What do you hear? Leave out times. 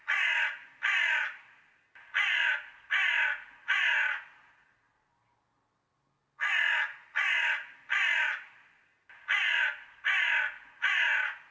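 A crow cawing in sets of three harsh caws, about seven sets with short pauses between them.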